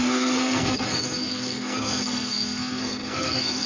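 Homemade electric grinder running at speed: its motor holds a steady high whine while the abrasive disc gives a harsh grinding hiss.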